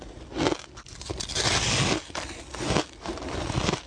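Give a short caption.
Close-miked crunching of frosty ice being bitten and chewed: sharp, irregular crunches bite after bite, with longer stretches of grinding crackle as mouthfuls are chewed.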